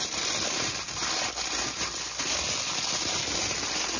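Thin clear plastic bag crinkling and rustling as it is worked off a watch by hand, a continuous run of small crackles.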